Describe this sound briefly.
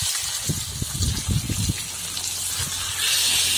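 Pomfret fish shallow-frying in oil on a flat iron tawa, sizzling steadily.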